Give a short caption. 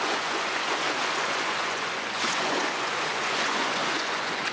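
Small waves on open lake water lapping and washing, a steady rushing sound with small swells in loudness.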